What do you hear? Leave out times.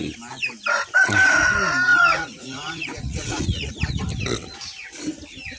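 Chickens clucking in a farmyard.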